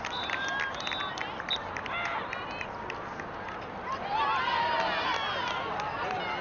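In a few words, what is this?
voices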